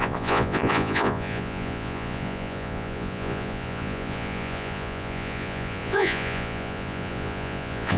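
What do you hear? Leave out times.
A door being pushed open and swinging shut.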